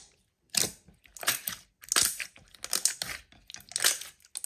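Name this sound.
slime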